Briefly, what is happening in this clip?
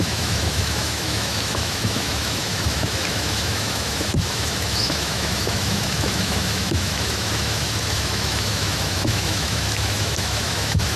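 Steady rain falling in an even hiss.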